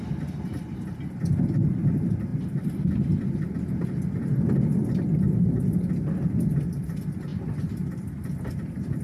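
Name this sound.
thunder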